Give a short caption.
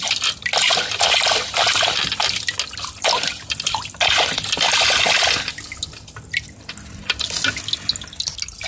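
Aquarium water splashing and dripping in irregular bursts, with scattered sharp clicks.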